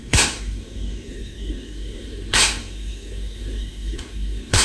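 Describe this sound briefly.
High-voltage sparks from the ignition coil of a homemade 12 V electric fence energizer.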